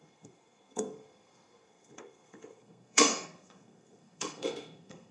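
Metal clicks and clinks of a spanner and oil-line fittings being worked at a motorcycle's oil pump: a few light taps, one sharp ringing clink about three seconds in, and two more a second later.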